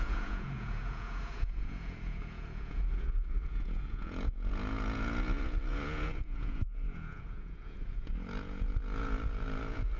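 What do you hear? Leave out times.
Motocross dirt bike engine under hard throttle, heard from onboard: its pitch rises and falls repeatedly as the rider accelerates, shifts and backs off, with the engine note cutting out briefly a few times.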